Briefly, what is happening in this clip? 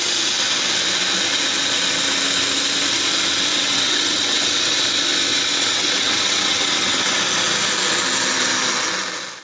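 Belt grinder running with a 5160 spring-steel blank pressed against the belt: a steady grinding hiss over the motor's hum. The hum dips and recovers a few times as the pressure on the blade changes.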